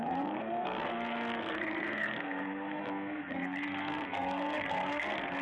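Car engine revved up hard and held at high revs through a skid, its note dipping and recovering several times as the tyres spin and scrabble.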